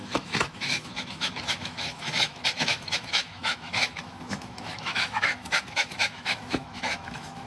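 A dog panting hard in quick, uneven breaths, several a second, excited by fried chicken held in front of it.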